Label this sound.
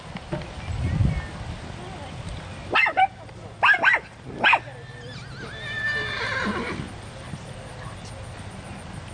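horse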